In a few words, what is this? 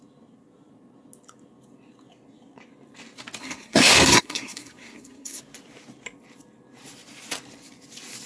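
crunching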